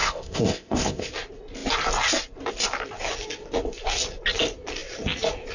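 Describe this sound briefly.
A bite taken into a slice of pizza.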